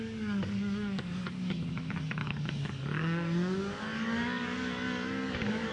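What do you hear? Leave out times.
Rally car engine revved hard.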